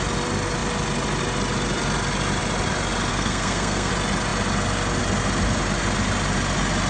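Ford 7740 tractor's diesel engine running steadily as the tractor drives closer, growing slightly louder toward the end.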